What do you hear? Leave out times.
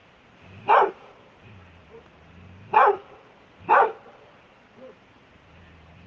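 Dog barking.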